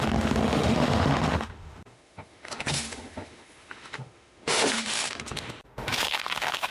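A car tyre crushing food on asphalt. First comes a long, dense crunching as dry rusks break under it. Then there are a few short cracks, another burst about four and a half seconds in, and a loud crackling spell near the end as cranberries are squashed.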